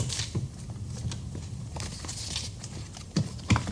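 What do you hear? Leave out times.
Irregular clicks, knocks and rustles of a large presentation case and its display boards being handled, over a steady low room hum.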